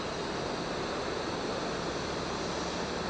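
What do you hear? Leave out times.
Electric air blower running steadily, inflating the tubes of an inflatable tent: an even rushing of air.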